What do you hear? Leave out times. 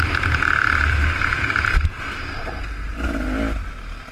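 Two-stroke motocross bike engine ridden hard, heard from the rider's helmet camera.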